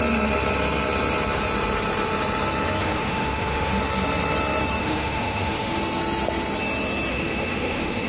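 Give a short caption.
CNC milling machine cutting a connecting rod under flood coolant: a steady high spindle whine and coolant spray, with a lower tone that glides up and down again and again as the axes move.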